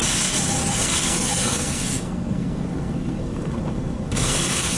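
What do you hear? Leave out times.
Water from a sensor-activated faucet running over soapy arms and hands into a stainless steel sink, a steady hiss and splash while the arm is rinsed.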